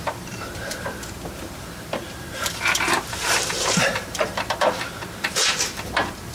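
Rear coil spring being wrestled into its seat on a car's rear suspension: irregular knocks, clunks and scrapes of metal as it is pushed and twisted into place, with a few sharper knocks in the latter half.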